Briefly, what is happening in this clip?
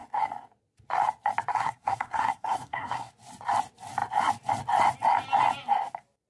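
Shil-nora grinding stone: the hand stone rubbed rapidly back and forth over the wet stone slab, crushing soaked coriander, cumin, black pepper and ginger into a paste.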